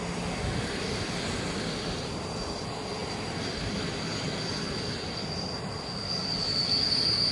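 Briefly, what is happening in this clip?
PKP Intercity passenger coaches rolling past as the train slows into a station, with steady rumbling running noise.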